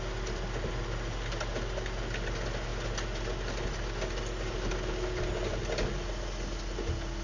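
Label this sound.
car crusher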